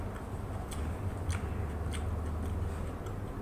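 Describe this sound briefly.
Close chewing of noodle soup.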